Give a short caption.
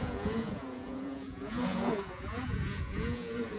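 Snowmobile engines revving hard, their pitch climbing and dropping again and again as the throttle opens and closes.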